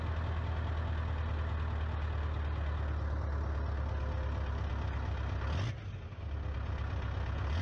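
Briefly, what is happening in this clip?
Scania V8 truck engine running loud and steady right at its exhaust pipe.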